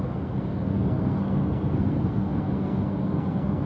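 Steady low drone of a small coastal cargo ship's diesel engine as the ship passes, with a hiss of wind and water behind it.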